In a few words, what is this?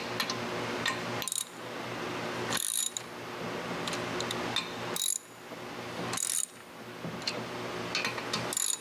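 ratchet wrench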